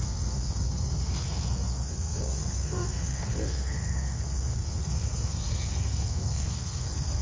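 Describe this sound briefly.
Insects droning in one steady, unbroken high-pitched tone, over a low steady rumble.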